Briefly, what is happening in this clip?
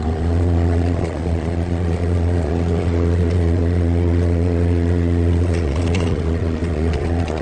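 Motorbike engine running steadily while riding, a continuous low hum with an even, unbroken note.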